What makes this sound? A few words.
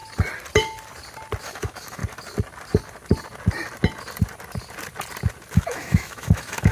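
mortar and pestle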